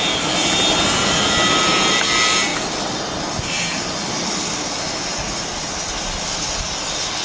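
A formation of military attack helicopters flying past: a steady rotor and engine drone with a thin, higher turbine whine that fades about two and a half seconds in as the helicopters draw away.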